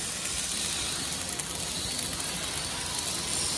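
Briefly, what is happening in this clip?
Arc welding on steel: the arc's steady crackling hiss.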